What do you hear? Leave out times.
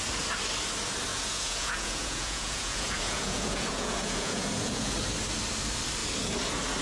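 High-pressure wash wand spraying water onto a truck: a steady hiss of spray that swells and eases a little as it moves.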